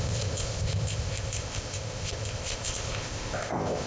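Grooming shears snipping through a Wheaten Terrier's beard and face hair: a quick run of faint snips, about five a second, that stops about three seconds in. A brief soft, low sound follows near the end.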